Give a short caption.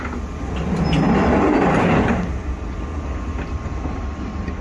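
Jubilee line 1996-stock Underground train's doors sliding shut at the platform.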